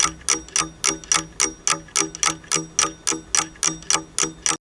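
Steady clock-like ticking, about three to four sharp ticks a second, which stops abruptly near the end.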